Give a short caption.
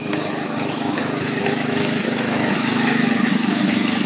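Petrol lawn mower engine running steadily, growing gradually louder, with a few light clicks over it.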